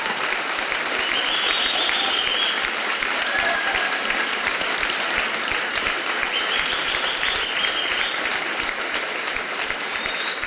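Audience applauding: steady, dense clapping from many hands, which starts as the reading ends.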